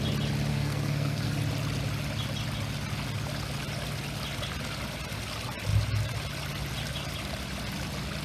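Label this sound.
water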